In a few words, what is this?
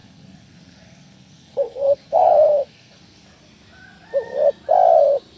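dove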